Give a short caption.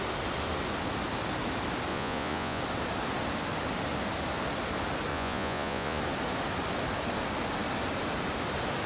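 Steady rush of a fast, white-water mountain river running over rocks.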